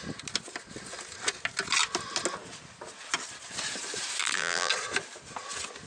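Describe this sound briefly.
Screwdriver working the hold-down latches of a GM HEI distributor cap to free it: scattered small clicks and scrapes of the metal tool against the plastic cap and engine parts.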